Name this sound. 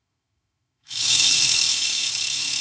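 LEGO engine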